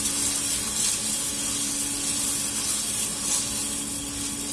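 Roasted robusta beans pouring from a small drum coffee roaster's discharge chute into its cooling tray: a steady hissing rush of beans, over the constant hum of the roaster's motor and fan.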